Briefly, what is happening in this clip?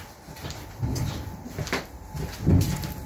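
Passenger train's door closing.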